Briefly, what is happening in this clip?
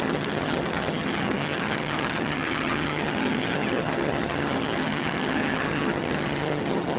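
Traffic noise heard from a moving motorbike: scooter and car engines running and tyre noise, with wind buffeting the microphone.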